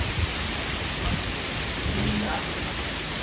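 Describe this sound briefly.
Heavy cyclone rain pouring down onto standing floodwater, a steady dense hiss and splatter of drops hitting the water, with a low rumble swelling now and then.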